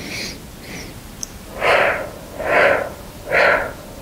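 A woman breathing in short, choppy puffs through pursed lips, a jerky, broken-up breath that shows the opposite of smooth breathing. Two faint puffs come first, then four louder ones in a quick, even series.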